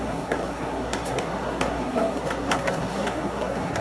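Chalk tapping on a chalkboard while words are written: a run of sharp, irregularly spaced ticks, about three a second.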